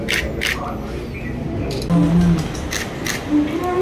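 Camera shutters clicking in two quick pairs, each pair about a third of a second apart, over a low murmur of voices.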